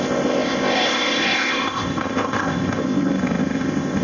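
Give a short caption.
Engines of a slow procession of quad bikes, side-by-side UTVs and motorcycles running as they pass one after another.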